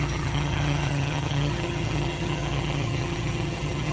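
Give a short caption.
ATV (quad bike) engine running steadily at low riding speed.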